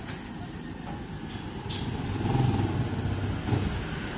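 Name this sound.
motor vehicle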